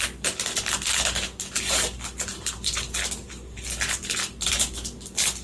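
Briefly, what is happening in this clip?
Wrapper of a Panini Contenders football card pack being torn open and crinkled by hand.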